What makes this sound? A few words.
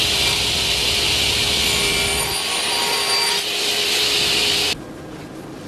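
table saw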